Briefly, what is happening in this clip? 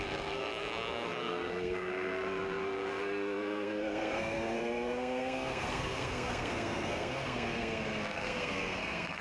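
Onboard sound of a classic racing motorcycle's engine at full race pace, its pitch climbing through the gears and dropping back several times as it shifts and brakes for corners, over steady wind rush on the camera.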